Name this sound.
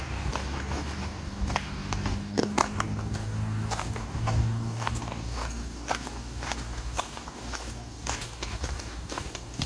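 footsteps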